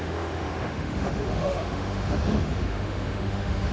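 Motor scooter engine running steadily while riding along a street, with a low, even drone from engine and road.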